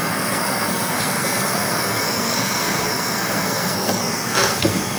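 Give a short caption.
Handheld gas torch flame hissing steadily as it heats a solder joint.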